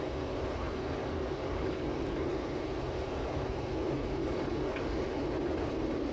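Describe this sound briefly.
Steady drone of an airliner's engines and rushing air heard inside the passenger cabin, in flight just after take-off.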